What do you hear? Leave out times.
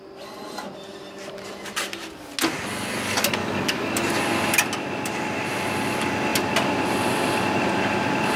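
Large photocopier, running with its front covers off, starting a copy job. A rising whine builds as it starts up.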